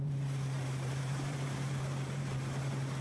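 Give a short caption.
Outboard motor of a jon boat running at a steady cruising speed, holding one constant pitch.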